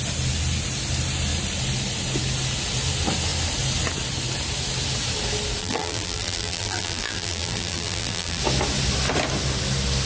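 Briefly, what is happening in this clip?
Steaks sizzling on grill grates, a steady hiss, with scattered sharp clicks of metal tongs and a seasoning shaker against a metal sheet pan.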